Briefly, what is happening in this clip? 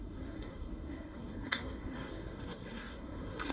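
Scissors snipping the ends of thin silver ribbon trim: one sharp snip a moment in.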